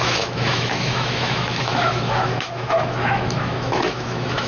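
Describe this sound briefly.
Clear plastic bags and plastic pen packaging crinkling and rustling as they are handled, with many short crackly clicks over a steady low hum.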